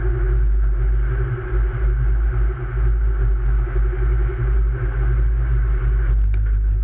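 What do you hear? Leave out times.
Electric light rail train running along the track.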